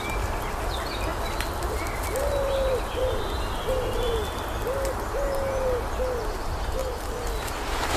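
A pigeon cooing: a run of about eight low coos, some long and some short, beginning about two seconds in, with faint chirps of small birds above it. A brief rustle near the end.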